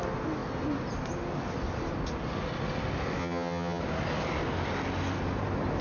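Outdoor street ambience: a steady rumble of traffic, growing gradually louder.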